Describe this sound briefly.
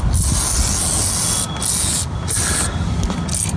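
AMSOIL Heavy Duty Degreaser aerosol can spraying in a run of hissing bursts, some long and some short, stopping and starting many times.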